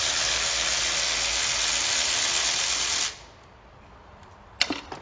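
A loud, steady hiss that cuts off suddenly about two and a half seconds in, followed by a single sharp click near the end.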